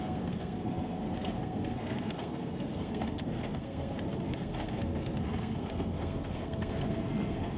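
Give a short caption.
Cabin noise of an Airbus A340-300 on its landing rollout, heard inside the cabin behind the wing: a steady loud rumble and roar from its four CFM56 engines, airflow and wheels on the runway, with frequent small rattles and clicks from the cabin interior.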